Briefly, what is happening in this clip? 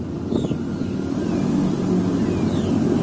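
Steady low rumble of an airboat engine running, with a few faint, short high-pitched bird chirps over it.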